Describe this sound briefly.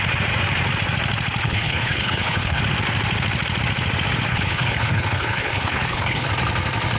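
Two-wheel walking tractor's single-cylinder diesel engine running steadily under load as it ploughs a flooded, muddy rice paddy.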